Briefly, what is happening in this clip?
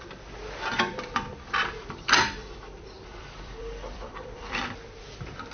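Irregular small metal clicks, taps and scrapes as a drum handbrake's shoe retaining pin and its Lockheed washer are worked into place on the rear brake backing plate.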